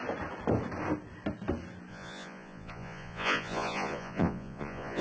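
A handful of sharp knocks and bumps, wooden in character, spaced out irregularly with the loudest about four and a half seconds in, over a faint low steady hum.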